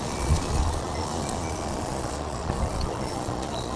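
Bacon-wrapped filet mignon sizzling steadily on the grill grates of a charcoal kettle grill, the bacon fat crackling, with a few brief low rumbles.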